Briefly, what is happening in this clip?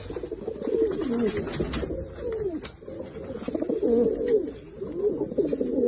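Fantail pigeons cooing, many overlapping low coos that fall in pitch.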